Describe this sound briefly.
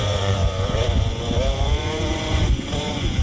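Dirt bike engine revving up and down again and again as it is ridden along single track, sped up to double speed, which raises its pitch.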